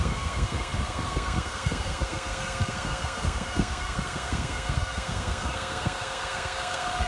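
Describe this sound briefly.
Antminer S9 Bitcoin miner's cooling fans running at full speed: a steady rushing noise with several held tones.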